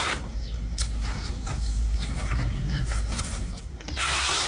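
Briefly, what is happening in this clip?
Mechanical clicking and rattling from a plastic toy vehicle's mechanism.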